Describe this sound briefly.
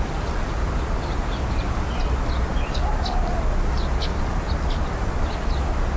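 Outdoor park ambience.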